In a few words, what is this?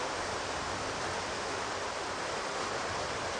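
metal parts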